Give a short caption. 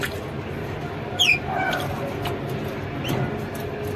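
Canaries giving short, sharp, downward-sliding chirps, about ten spread irregularly through the stretch, over soft splashing and wing flutters from a canary bathing in a shallow water dish.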